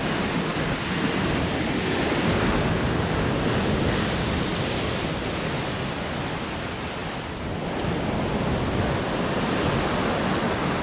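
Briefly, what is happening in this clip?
Ocean surf breaking and washing in over rocks and sand, a loud steady wash that swells and eases, with wind rumbling on the microphone.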